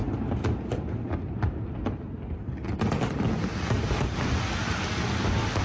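Fireworks going off: an irregular string of sharp bangs and crackles over a continuous rumble, coming faster and louder about three seconds in.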